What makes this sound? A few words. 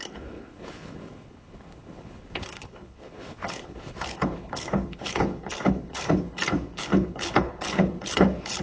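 ratchet wrench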